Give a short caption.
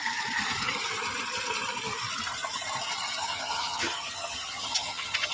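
Steady rush of water pouring from the 3-inch delivery pipe of a running 7.5 hp GK Energy solar DC pump, with a few faint clicks.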